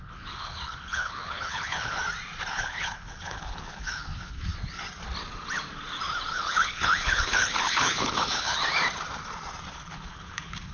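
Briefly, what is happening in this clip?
Traxxas Bandito RC buggy's brushless motor whining as the throttle is worked.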